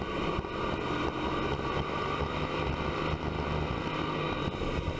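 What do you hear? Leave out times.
Dirt track race car engine running hard at racing speed, loud and continuous, heard from inside the cockpit. Its pitch rises and falls with the throttle.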